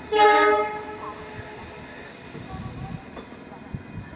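Train locomotive horn gives a short, loud, steady blast just after the start. The train's running rumble follows, with scattered wheel-on-rail clicks.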